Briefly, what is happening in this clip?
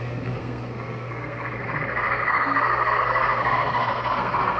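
N scale model freight train rolling along the track with a steady whirring rattle of small wheels on rail.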